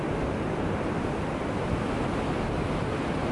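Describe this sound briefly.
Ocean surf breaking along the shore: a steady, unbroken wash of waves.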